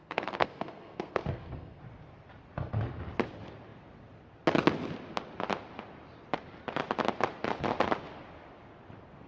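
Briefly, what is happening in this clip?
Fireworks display.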